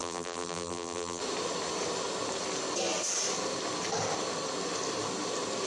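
Pot of soup boiling with a steady hiss, and a ladle knocking and scraping against the metal pot twice, about two and a half and four seconds in, as the leaves are stirred into the broth.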